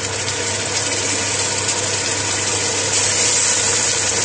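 Oil sizzling and crackling in an aluminium pot of fried onion-tomato masala with yogurt just added. The sizzle swells louder about three seconds in.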